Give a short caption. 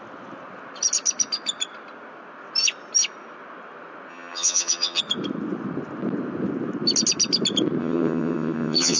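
Bald eagle calling in its high-pitched staccato chatter.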